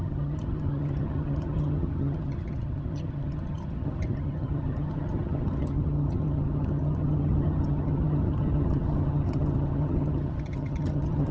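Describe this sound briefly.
Steady road noise of a moving car heard from inside the cabin: tyre and engine rumble, loud and even.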